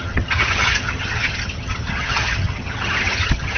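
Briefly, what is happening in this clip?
Wellington boots wading through shallow water in a flooded mine passage.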